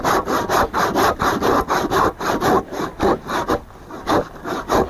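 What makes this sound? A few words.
handsaw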